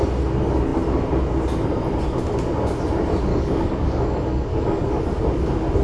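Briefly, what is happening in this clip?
Inside a Singapore MRT C751B metro train in motion: steady rumble of wheels on rail.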